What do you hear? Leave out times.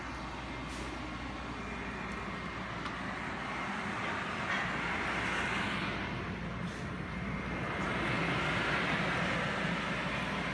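Steady whirring of a shrink-wrap machine's heat tunnel blower.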